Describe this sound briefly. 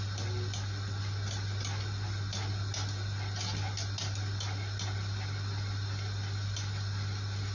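A wire whisk clinking and tapping against the sides of a stainless steel pot while stirring thick maize flour porridge: irregular light ticks.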